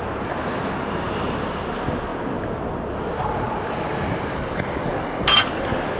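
Ice hockey play on a rink: a steady noisy wash of skating and play, with one sharp, ringing clink just under five and a half seconds in.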